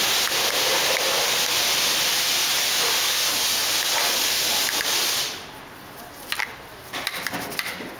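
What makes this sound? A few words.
water spray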